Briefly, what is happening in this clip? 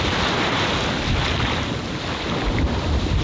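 Wind buffeting the microphone and water rushing past the hull of a sailboat under sail in a stiff breeze on a choppy sea.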